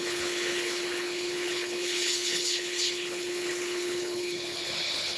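Evolution blower-vacuum running with a steady whine and rush of air, blowing condensation water off a polythene damp-proof membrane. The motor winds down with a falling pitch right at the end.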